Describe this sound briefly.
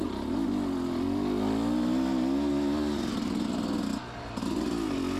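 Enduro dirt bike engine under load on a trail, its pitch rising and falling with the throttle.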